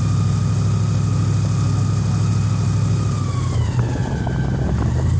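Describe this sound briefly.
Airboat engine and propeller running loud and steady.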